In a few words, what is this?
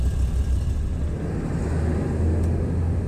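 motorcycle engine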